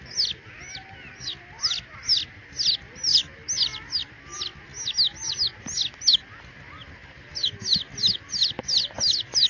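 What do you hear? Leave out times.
Young chicks peeping.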